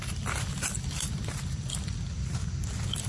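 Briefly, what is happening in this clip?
Dry fallen leaves crunching underfoot in scattered short bursts, about five in all.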